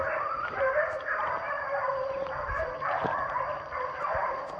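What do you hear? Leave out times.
A pack of hunting hounds baying continuously in overlapping voices, giving tongue as they run a paca. A steady high tone runs behind them.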